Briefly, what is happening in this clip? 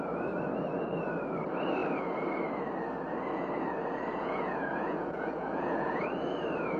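Steady rush of a heavy rainstorm.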